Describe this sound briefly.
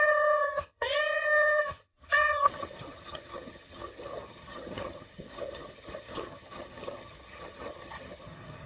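A cat meowing.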